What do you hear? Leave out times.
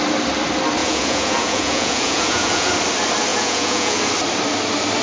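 Compact street sweeper running, its suction fan and rotary side brushes giving a steady rushing noise.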